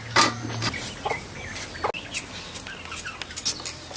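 Chickens clucking, a few short calls scattered through, with a low hum that stops about a second in.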